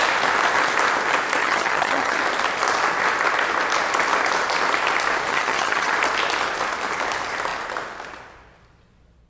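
Audience applauding after a talk, a dense steady clapping that fades away over the last couple of seconds.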